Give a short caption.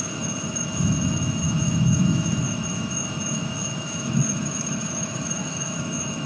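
Night-time outdoor ambience during a storm: two steady high-pitched tones, the higher one pulsing rapidly, over a low rumble that swells and fades.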